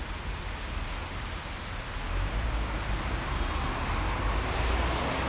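Steady traffic noise from a busy city road, a continuous low rumble with a hiss of passing cars that swells a little midway through.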